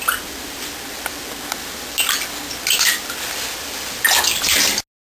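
Savannah cat's paws splashing in shallow water in a bathtub: a few short, scattered splashes, the loudest cluster near the end, then the sound cuts off suddenly.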